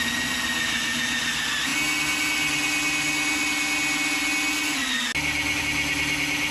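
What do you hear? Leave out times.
Cordless hand drill boring a finger hole into a bowling ball, the motor running under load.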